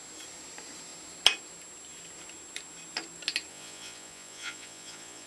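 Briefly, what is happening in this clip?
Scattered small metal clicks and taps as a Stanley No. 113 compass plane's cast-iron body and flexible steel sole are handled and worked by hand.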